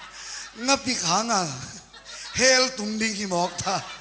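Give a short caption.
A man laughing and chuckling into a handheld microphone, in several short bursts broken by a few spoken syllables.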